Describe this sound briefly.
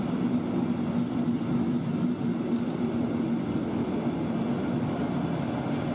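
Metronom double-deck push-pull train rolling into the platform at low speed, led by its cab car, with a steady hum under the running noise.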